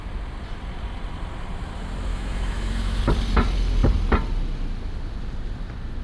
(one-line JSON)
{"title": "精忠新村, East Dist., Hsinchu City - in the old community alley", "date": "2017-10-06 18:00:00", "description": "Has been removed in the old community alley, traffic sound, The school bells, Binaural recordings, Sony PCM D100+ Soundman OKM II", "latitude": "24.80", "longitude": "120.99", "altitude": "56", "timezone": "Asia/Taipei"}